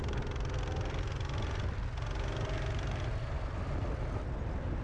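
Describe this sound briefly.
Go-kart engine running under the driver, its revs rising and falling through the curves, with a heavy steady wind rumble on the microphone.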